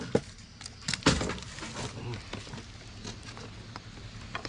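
A knock and then a louder thump about a second in, as things are handled on a small fishing boat, over a low steady hum.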